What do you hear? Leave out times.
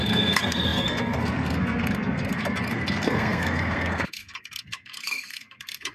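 Ratchet wrench clicking as the bolts holding the front shock absorber to the steering knuckle are tightened, over a steady low workshop hum.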